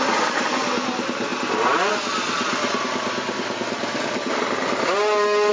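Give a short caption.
Drag-racing motorcycle with a Kawasaki Ninja engine and twin exhausts, running while it stands in the pits.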